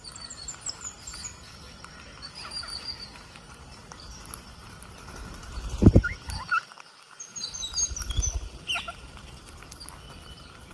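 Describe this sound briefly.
Rose-ringed parakeets chirping and screeching.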